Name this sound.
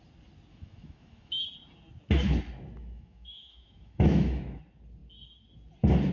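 whistle and children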